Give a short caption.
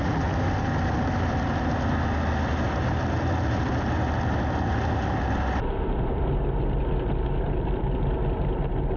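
Winged dirt-track sprint car's V8 engine at racing speed, heard from the cockpit. Its pitch rises and falls as the throttle goes on and off through the turns.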